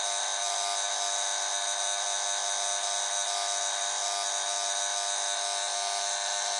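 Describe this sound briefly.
Steady electrical buzz from the ultraviolet lamps' ballast gear, a dense stack of constant tones that does not change.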